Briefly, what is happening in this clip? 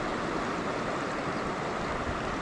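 Steady rush of river water.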